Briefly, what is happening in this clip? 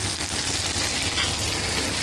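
Skin-on hapuku fillets frying in melted butter in a hot pan, a steady sizzle as the butter mixes with the fat from under the fish skin. A metal spoon basting the fish gives a few light taps against the pan.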